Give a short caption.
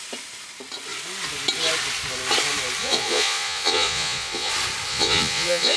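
Chopped potatoes frying in oil in a metal wok, sizzling, with a spatula repeatedly scraping and clacking against the pan as they are stirred.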